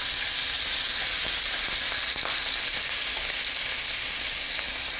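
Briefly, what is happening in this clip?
Thin slices of salted pork belly sizzling in hot oil in a pan over medium-high heat: a steady hiss with scattered small pops.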